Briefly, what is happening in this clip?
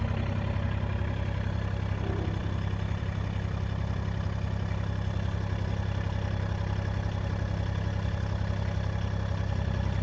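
Massey Ferguson GC1705 sub-compact tractor's three-cylinder diesel engine running steadily at low speed, with an even, unchanging drone.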